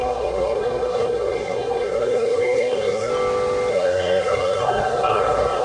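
Wind chime ringing in the wind: several long, overlapping tones that keep sounding, with new strikes about a second in and again around four and five seconds in. A low wind rumble runs underneath.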